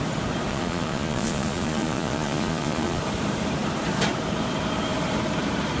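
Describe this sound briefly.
Automatic salt packing machine running with a steady mechanical hum and a faint steady tone.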